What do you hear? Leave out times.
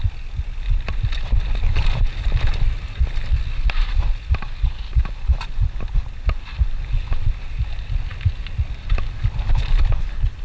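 Mountain bike rattling over a rough dirt trail, with frequent sharp knocks and clicks from the bike over an uneven low rumble of wind buffeting the microphone.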